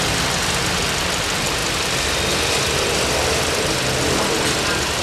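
Hyundai Tucson 1.6 turbo four-cylinder petrol engine idling steadily, heard up close in the open engine bay; the idle is smooth and whisper-quiet.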